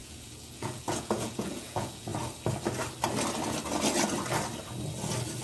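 Wooden spoon stirring and scraping melted butter and corn flour in a copper pan as the flour is toasted for kuymak. Irregular scrapes and knocks start about half a second in.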